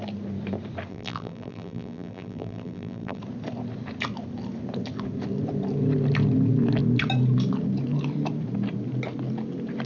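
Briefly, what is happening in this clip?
Close-miked eating of fried rice: a metal spoon clicking and scraping on a glass plate, and wet chewing and crunching of mouthfuls.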